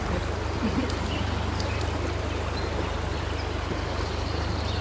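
Steady outdoor background noise with a low hum underneath and a few faint ticks in the first two seconds.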